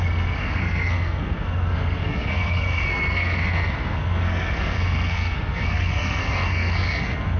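Pigs screaming inside a slaughterhouse, heard from outside the plant as a run of long, high-pitched squeals, each lasting a second or more, one after another over a steady low hum.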